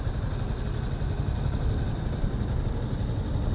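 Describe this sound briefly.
Single-cylinder sport motorcycle riding through traffic on a wet road: steady engine, tyre and wind noise, with vehicle horns tooting.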